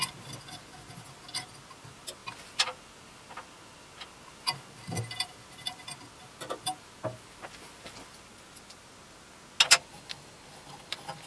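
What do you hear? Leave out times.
Scattered small clicks, taps and knocks of metal bolts, screws and tools being handled during lathe assembly work.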